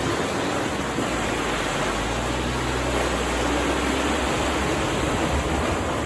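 Suzuki Jimny wading through a muddy pond: steady rushing and splashing of water pushed by its bow wave and churned by its wheels, with the low hum of its engine underneath.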